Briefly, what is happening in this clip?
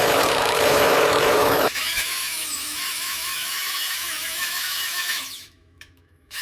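Corded electric drill with a 6 mm bit drilling into floor tile.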